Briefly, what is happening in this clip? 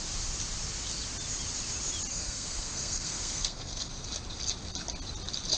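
Wild boars and piglets feeding on scattered bait: rapid crunching, chewing and rustling clicks.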